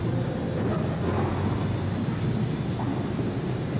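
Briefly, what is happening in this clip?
Steady room noise with faint voices.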